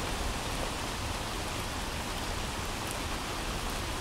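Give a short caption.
Steady rain falling: a recording of rain played as background ambience.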